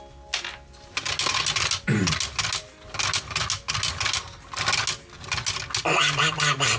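Plastic Lego parts clicking, with the brick-built duck pull toy's beak mechanism clacking open and shut. A few separate clicks come first, then a rapid clatter from about a second in.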